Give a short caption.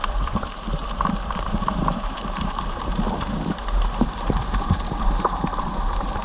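River current heard underwater through a GoPro's waterproof housing: a muffled, steady low rumble with many irregular small clicks and ticks.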